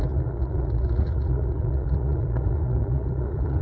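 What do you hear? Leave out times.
Bicycle riding along a gravel path, heard from a bike-mounted camera: a steady loud rumble of tyres and wind on the microphone.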